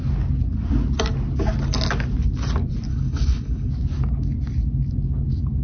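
Pencil scratching on paper as notes are written, with a few light clicks and taps; the sharpest comes about one and a half seconds in. A steady low room hum runs underneath.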